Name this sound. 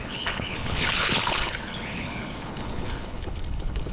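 birds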